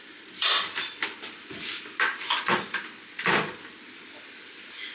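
A string of about seven short, sharp knocks and clacks over three seconds, the loudest a little over half a second in and about three and a half seconds in.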